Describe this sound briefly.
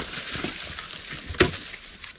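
Irregular crunches, rustles and knocks.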